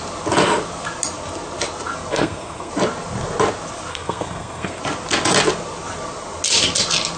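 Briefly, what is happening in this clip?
Plastic K'nex rods and connectors clicking as they are fitted together by hand: scattered light clicks.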